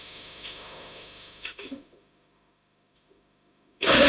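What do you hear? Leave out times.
Clatronic ES-2243 steam espresso maker pushing hot water and steam out of its metal pipe into a pot.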